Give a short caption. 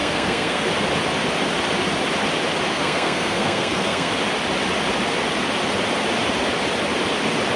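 Flood water rushing steadily through a metal culvert pipe, draining as the beaver dam blocking it is pulled out, heard from inside the pipe.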